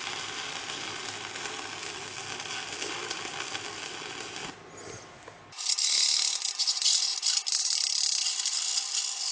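Stick-welding arc of an eighth-inch 7018 rod run at 95 amps, a steady, smooth crackle that stops about four and a half seconds in. About a second later comes loud, choppy metal-on-metal scraping and knocking as slag is cleaned off the fresh fillet weld with a chipping hammer and wire brush.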